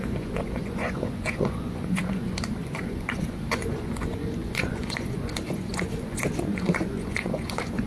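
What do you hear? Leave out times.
A cat chewing and biting soft pieces of meat from a small dish, close up: irregular small clicks and smacks over a quiet background.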